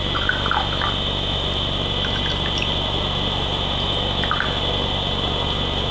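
Green tea trickling from a small ceramic teapot into a small glass cup, with a few light clinks, over a steady high background hiss.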